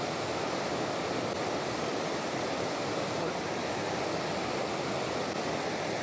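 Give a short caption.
Water pouring steadily over a low stepped concrete weir into the pool below, a constant, even rush.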